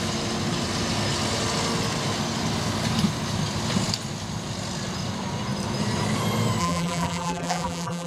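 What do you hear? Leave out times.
New Holland T7 tractor's diesel engine running as it drives across the field with a grain trailer, slowly growing louder as it approaches, with a few sharp knocks.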